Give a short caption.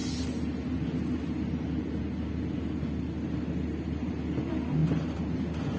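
Steady low rumble of a passenger train running along the track, heard from an open carriage window with the rush of passing air.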